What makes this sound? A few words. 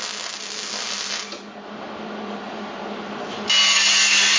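angle grinder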